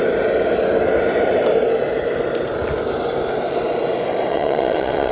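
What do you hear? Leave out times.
Tamiya Arocs 3348 radio-controlled dump truck running on a test drive, a steady mechanical running sound with no breaks.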